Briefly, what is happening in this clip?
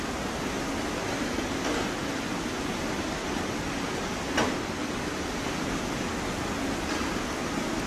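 Combined raw wool washing machine (model TDB006-100) running: a steady rush of moving water and machinery.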